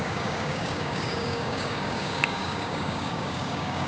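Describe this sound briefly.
Semi truck's Cummins ISX inline-six diesel engine running steadily.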